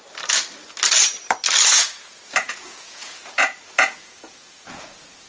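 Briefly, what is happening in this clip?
Metallic clacks and clinks of a Mosin-Nagant M91/30 rifle's bolt being worked between shots.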